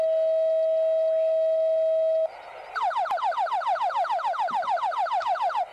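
Fire dispatch alert tones over the radio. A long steady tone of about three seconds, then, after a short pause, a rapid series of falling tone sweeps, about six a second, for about three seconds.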